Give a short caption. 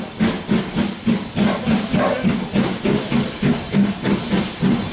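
Steam locomotive 5428 chuffing as it approaches.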